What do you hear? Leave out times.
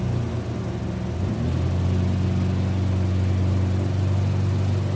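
2004 Polaris Sportsman 600 ATV engine running, its low hum rising and falling in strength as the revs change.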